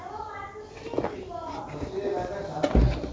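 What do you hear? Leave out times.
Cardboard packaging being handled: scattered soft knocks and taps as the box is turned and set down.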